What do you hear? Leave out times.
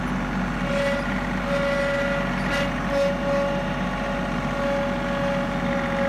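John Deere 3032E compact tractor's diesel engine running steadily, with a high whine that comes and goes over it several times; this whine is the abnormal noise.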